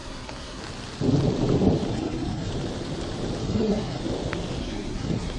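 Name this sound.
thunderstorm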